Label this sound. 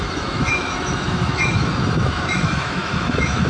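train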